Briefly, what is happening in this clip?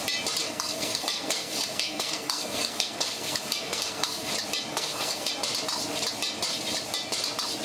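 Metal ladle scraping and clanking rapidly against an iron wok as fried rice is stir-fried over a gas wok burner, with the rice sizzling in the pan.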